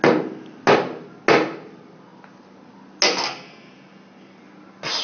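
A toddler beating a Thomas & Friends toy drum with a drumstick: four single strikes at an uneven pace, then a brief noisy sound near the end.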